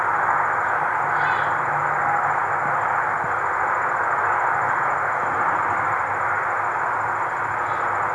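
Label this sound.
static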